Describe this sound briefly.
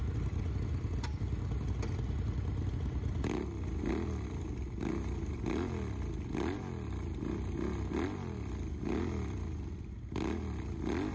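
Two Harley-Davidson V-twins running through custom exhausts.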